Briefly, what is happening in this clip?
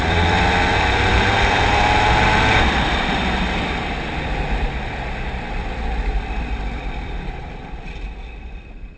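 Racing kart's engine heard onboard, its pitch sweeping up and down over and over as it accelerates and lifts through the corners.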